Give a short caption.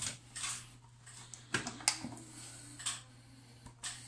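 Plastic-and-metal clatter of 7018B car stereo head units being handled and swapped, irregular clicks and knocks as the unit is lifted, set down and its connectors plugged in, over a low steady hum.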